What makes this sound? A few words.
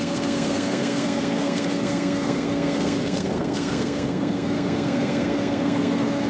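fire engine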